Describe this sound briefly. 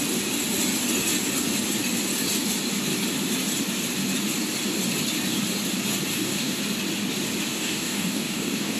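Steady mechanical noise of a poultry slaughter line running: the plucking machine and the overhead shackle conveyor. It is a continuous low-pitched din with an even hiss on top and no pauses.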